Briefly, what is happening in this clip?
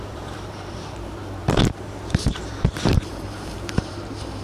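Steady low hum.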